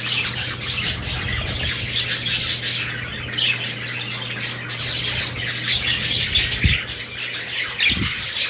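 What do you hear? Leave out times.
Pet budgerigars chattering without a break: a busy, continuous stream of high warbling chirps and squawky calls.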